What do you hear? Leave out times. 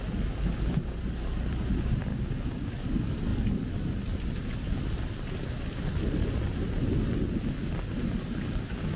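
Heavy rain pouring steadily.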